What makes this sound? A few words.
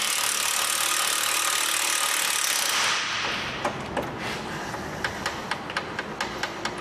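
impact wrench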